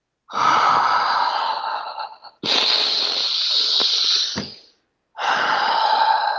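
A man taking loud, forceful breaths in and out, four long rushes of breath of about two seconds each after a second of silence. This is the deliberate breathing he does to take the shock of a cold shower.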